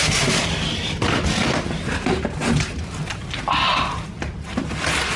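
Cardboard shipping box being opened by hand: cardboard flaps and paper packing rustling and scraping, with several sharp knocks and clicks as the box is handled.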